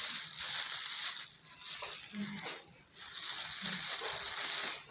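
Thin plastic bag crinkling and rustling as bunches of fresh coriander are handled in it, in irregular spells that die away near the end.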